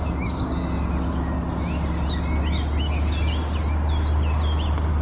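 Birds singing, many quick chirps and short whistled notes, over a steady low rumble that is the loudest sound.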